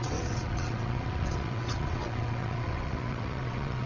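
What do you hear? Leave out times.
Sausages sizzling in a frying pan on a Coleman camp stove, over the steady hiss and low rumble of its burners.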